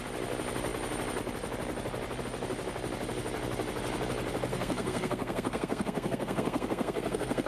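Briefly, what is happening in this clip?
Quadcopter drone's motors and propellers buzzing steadily, heard from the drone's own camera, with a thin high whine over the hum and small swells in loudness as it manoeuvres.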